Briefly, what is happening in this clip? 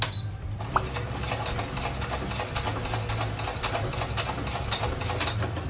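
Compact electric sewing machine stitching through cotton fabric: a steady motor hum under fast, even needle ticks.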